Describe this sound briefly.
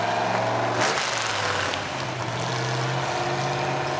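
Heavily modified Massey-Harris 30 pulling tractor's engine running and revving, its pitch rising and falling, with a few sharp cracks.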